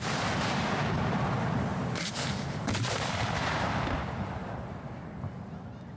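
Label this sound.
fireworks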